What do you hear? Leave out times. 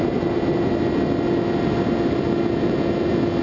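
Electric motor and propeller of a Skywalker FPV model plane running steadily in flight, a steady whine over rushing wind noise.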